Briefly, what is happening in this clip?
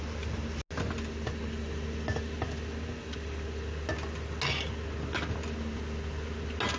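Hand mixing spicy marinated pork in a stainless steel bowl: scattered light clicks and knocks against the bowl over a steady low hum.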